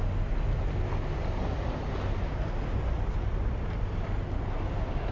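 Steady wind rushing over the microphone, mixed with water rushing past the bow of a sailing yacht under way.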